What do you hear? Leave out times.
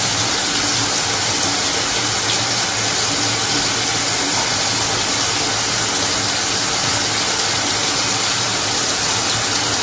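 Tap water running steadily into a sink, an even, unbroken rush, left on to raise the room's humidity.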